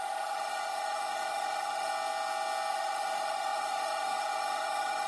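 Old Karger lathe running steadily at 600 RPM during a spindle warm-up run, a steady whine of several tones.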